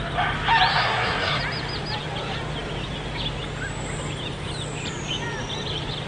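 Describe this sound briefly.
Countryside ambience fading in.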